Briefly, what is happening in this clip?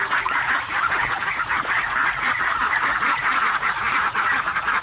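A flock of poultry calling over one another in a dense, loud, unbroken chatter.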